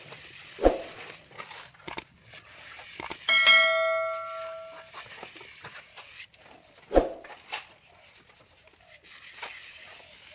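A bright metallic ding that rings for about a second and a half, just after a couple of sharp clicks, near the middle. A dull thud comes about half a second in and another after the ding.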